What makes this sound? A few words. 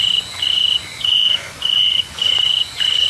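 cricket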